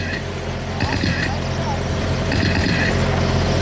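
Radio-controlled dirt-oval sprint cars racing laps, their motors whining and tyres running on the track in a steady haze that swells and fades as the pack circulates, over a low steady hum.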